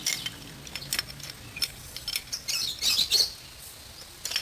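Scattered sharp metal clicks and clinks from a wrench working on the pinion housing of a car's steering rack, with a short high chirp about three seconds in.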